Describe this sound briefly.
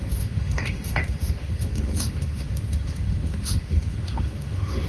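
Tabby cat licking a paste treat from a squeeze tube held to its mouth: faint, irregular wet tongue clicks.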